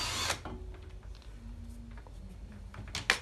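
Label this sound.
cordless drill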